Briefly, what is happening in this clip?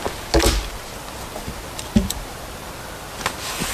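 Wooden poles knocking and clicking as they are handled and laid across a log frame: a few scattered sharp knocks.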